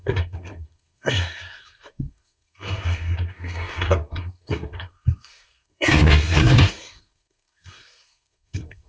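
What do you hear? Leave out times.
Wooden cabinet frame being pushed and knocked into a concrete kitchen base: irregular thuds, bumps and sliding noises of the frame against the opening.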